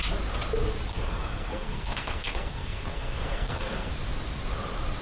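Computer keyboard keys clicking in a few irregular clusters of strokes, separated by short gaps, as code is typed.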